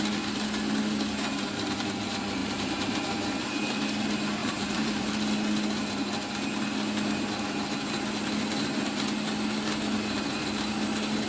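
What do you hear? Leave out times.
Electric mixer grinder with a steel jar running steadily, crushing ice.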